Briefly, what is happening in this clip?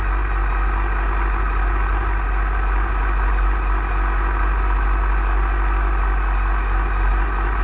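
Motorcycle engine idling steadily, picked up by a camera mounted on the bike itself, with a strong low rumble.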